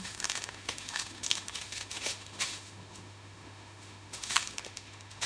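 Small plastic bags of diamond-painting drills crinkling now and then as they are picked up and sorted on a table, in a few short crackles.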